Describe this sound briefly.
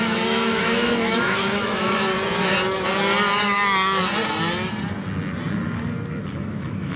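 Youth ATV race engines on a dirt motocross track, revving up and down through the gears.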